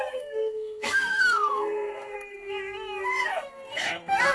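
Schnauzers and a miniature dachshund howling along with a howling dog played from a computer video: several overlapping long howls that rise and fall in pitch, with one held on a steady note for a few seconds.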